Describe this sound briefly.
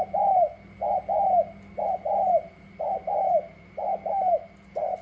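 Spotted doves cooing.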